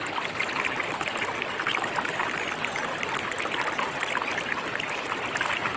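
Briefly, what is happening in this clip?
Mountain stream flowing and babbling steadily over rocks, an even rushing trickle with no pauses.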